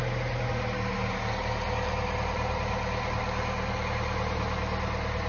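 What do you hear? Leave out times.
Narrowboat engine running steadily at low revs, a steady low hum.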